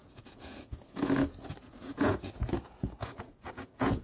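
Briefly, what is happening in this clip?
Shrink-wrapped trading card hobby boxes being shifted and lifted inside a cardboard case.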